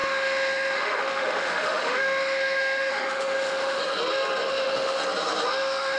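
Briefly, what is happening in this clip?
O-gauge model steam locomotive's sound-system steam whistle, a chime of several tones sounding together, blown in four blasts.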